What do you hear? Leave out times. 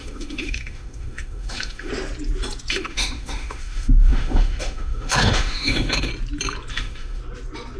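A ladle scooping chicken noodle soup out of a metal stockpot into a bowl: utensils scraping and knocking against the pot and bowl, with broth splashing and dripping.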